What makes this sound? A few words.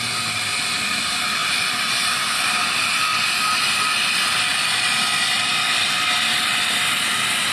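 model boat motor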